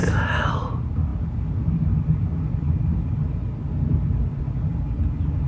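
A brief whisper lasting about a second near the start, over a low steady rumble that carries on throughout.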